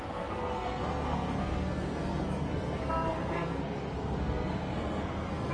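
Busy city street ambience: steady traffic noise with a murmur of voices, and short car horn toots a little past two and a half seconds in.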